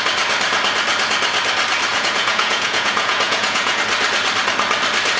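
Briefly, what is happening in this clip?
Home-built power hammer running on test.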